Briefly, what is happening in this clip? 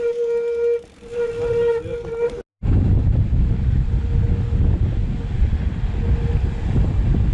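Mountain bike ridden fast down a dirt forest trail, picked up by a handlebar-mounted camera: constant rattle and rumble of tyres and frame over the ground.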